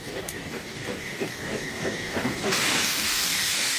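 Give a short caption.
Saxon IV K narrow-gauge steam locomotive blowing off steam in two loud hisses from its open cylinder drain cocks while moving slowly during shunting, with irregular knocks and clanks between the hisses.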